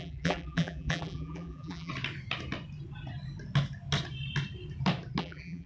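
A spoon striking an upturned plastic storage tub, played like a drum with quick, sharp taps. There are about four taps early, a pause of a couple of seconds, then a second run of about six taps.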